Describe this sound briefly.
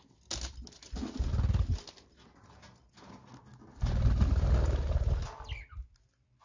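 Budgerigars in an aviary.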